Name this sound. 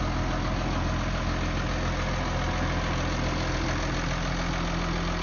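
tractor engine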